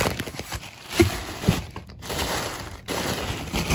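Tissue paper rustling and crinkling as a tissue-wrapped plush toy is handled, in uneven rustles with a short pause about two seconds in.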